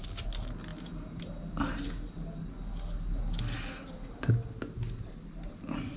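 Parts of a scale-model car seat being handled and fitted together by hand, a metal insert pushed into the seat. The result is scattered light clicks and taps, with one sharper knock about halfway through.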